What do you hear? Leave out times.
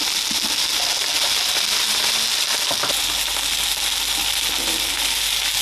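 Food sizzling steadily in a frying pan, a high even hiss with faint scattered crackles.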